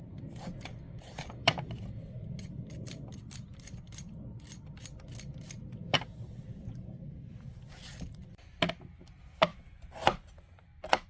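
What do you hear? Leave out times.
Carrots being scraped with a swivel vegetable peeler, a low rubbing sound with a few clicks.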